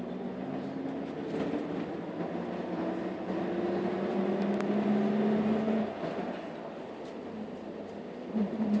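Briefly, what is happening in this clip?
Jelcz PR110 CNG city bus heard from the passenger cabin.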